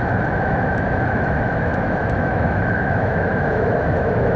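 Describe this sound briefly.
BART train running at speed through the Berkeley Hills Tunnel, heard from inside the front car: a steady, dense rumble of wheels and motors with a constant high whine above it.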